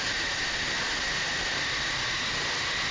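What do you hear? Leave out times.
Dirt modified race car's big-block Chevrolet V8 running hard, heard from inside the car as a loud, even wash of engine noise.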